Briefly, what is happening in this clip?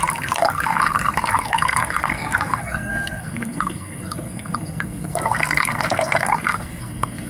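Water poured from a plastic cup into a fish tank, splashing and trickling onto the surface in three bursts in the later part, after a stretch of faint hiss with small drips and one sharp knock.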